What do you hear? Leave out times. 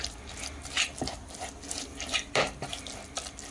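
A fork mashing canned tuna in oil in a bowl: irregular soft squishing and clicks of the tines against the bowl, with a few sharper taps standing out here and there.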